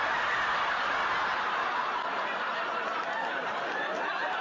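Studio audience laughing loudly in one long, unbroken wave of many voices.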